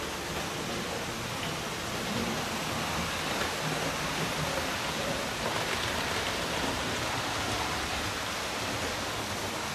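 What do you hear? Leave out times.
Several 00 gauge Tri-ang/Hornby model trains running at once on the layout: a steady, even whirring rumble of motors and wheels on the track.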